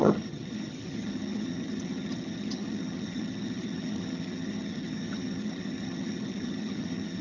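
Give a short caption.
Steady background hum with hiss, holding several fixed tones.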